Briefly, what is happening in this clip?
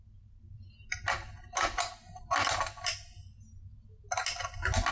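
Scattered small clicks and light clatter of hands handling the metal and plastic parts at a motherboard's CPU socket.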